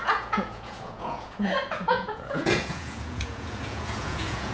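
A woman laughing hard in short breathy bursts; about two and a half seconds in it cuts off suddenly and a steady hiss takes over.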